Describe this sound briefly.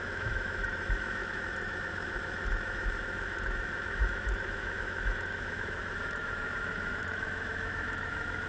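Underwater sound of a boat's engine running steadily, a constant drone whose pitch drifts slowly.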